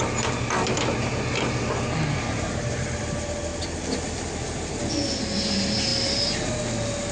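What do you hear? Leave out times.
A heavy machine's engine running steadily, with scattered metal knocks and clanks.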